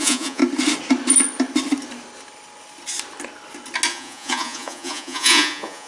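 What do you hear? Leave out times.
Metal clinks, taps and light clatter from handling the parts of a Valor paraffin heater as the burner is lifted and set back over the wick.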